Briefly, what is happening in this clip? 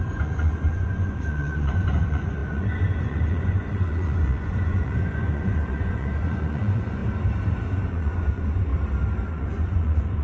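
Train running: a steady low rumble with a faint high whine that slowly falls in pitch.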